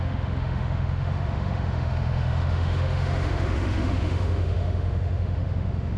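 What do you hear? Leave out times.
Tractor engines on the lane drawing closer, their low engine note growing steadily louder as a tractor approaches.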